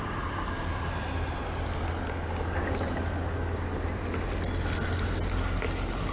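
Steady low rumble of road traffic on a highway bridge, with a few faint clicks from a spinning reel being cranked against a hooked catfish.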